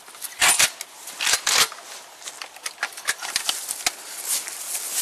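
Metallic clicks and clacks of a shotgun being handled and loaded, with two louder clusters of clacks about a half and one and a half seconds in and lighter clicks after.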